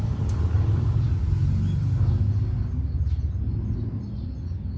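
A low rumble that swells over the first couple of seconds and eases off after about three seconds.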